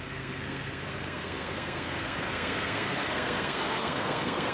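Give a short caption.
Sea surf on a beach.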